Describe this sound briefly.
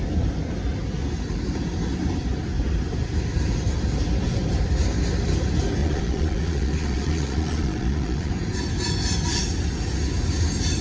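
Freight train cars (covered hoppers, gondolas and tank cars) rolling past close by: a steady heavy rumble of steel wheels on rail.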